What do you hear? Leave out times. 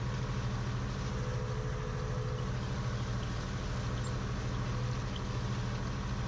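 Steyr 964 Turbo tractor's diesel engine running steadily, heard from inside the cab while the tractor pulls a rotary hay rake through cut grass.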